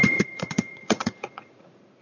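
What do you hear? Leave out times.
Keys on an old MacBook's built-in keyboard being typed in quick, irregular keystrokes.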